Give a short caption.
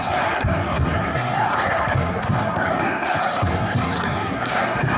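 Basketball game sound in a reverberant gym: a ball dribbled on the hardwood court in repeated thuds, under steady crowd and player chatter.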